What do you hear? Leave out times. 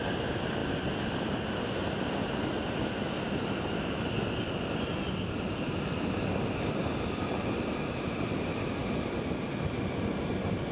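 E7 series Shinkansen train arriving at low speed and slowing: a steady rumble of wheels on rail with a whine that falls in pitch as it brakes.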